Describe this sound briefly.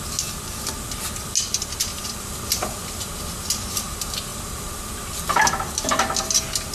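Metal tongs clicking and tapping against an enameled cast-iron Dutch oven as raw chicken thighs are laid into the hot oil, in scattered irregular clinks over a steady low hum.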